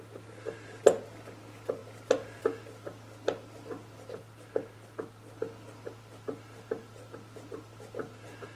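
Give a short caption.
Screwdriver turning steel headlight adjuster screws into a headlight mounting ring, giving scattered light metallic clicks, scrapes and taps.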